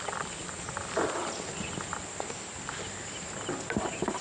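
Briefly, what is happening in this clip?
Insects chirring in a steady high drone.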